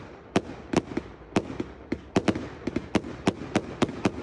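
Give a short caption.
Fireworks display.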